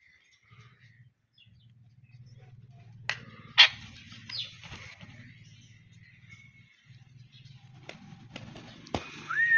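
Alexandrine and blue Indian ringneck parakeets chirping and whistling, with two sharp clicks a few seconds in, a short falling whistle just after, and a loud rising whistle near the end.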